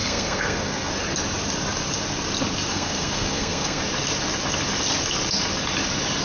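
Battered chicken pieces deep-frying in hot oil: a steady sizzle with scattered small pops and crackles, picking up slightly as a fresh piece is lowered into the oil at the start.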